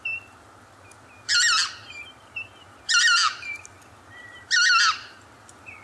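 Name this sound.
goose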